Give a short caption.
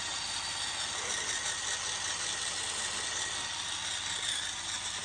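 Hurricane Spin Scrubber motorised brush running steadily, its motor and gears whirring as the spinning brush head scrubs around the base of a wet chrome kitchen tap and the sink.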